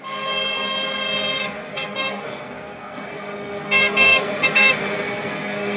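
Horn of the diesel-converted Manx Electric Railway locomotive No. 34 'Maria': one long blast, two quick toots, then about four short toots. Underneath, the locomotive's diesel engine runs and grows louder as it draws near.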